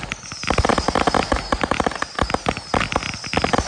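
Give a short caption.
Quick-fused rack of whistling deadhead firework shots going off.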